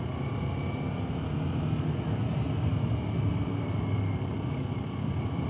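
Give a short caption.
Sport motorcycle's engine running while riding, its pitch rising and falling as the revs change, over steady road and wind noise.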